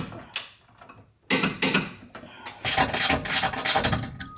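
Socket ratchet clicking in short quick runs, with metallic clinks of tools and bolts.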